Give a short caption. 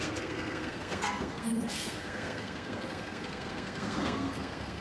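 Diesel engine of a Kalmar terminal tractor running steadily as it moves a semi-trailer onto a rail wagon.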